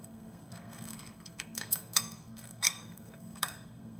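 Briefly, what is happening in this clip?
Metal chopsticks clicking against each other and a ceramic plate while tearing a crisp potato pancake into pieces: about a dozen sharp, separate clicks at irregular intervals.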